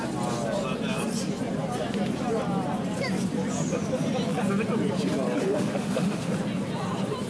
Recorded on Zoom H4n, 28.10. 2015.